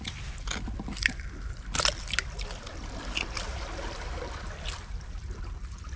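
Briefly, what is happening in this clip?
A bivalve shell being pried open by hand: sharp cracks and clicks of shell.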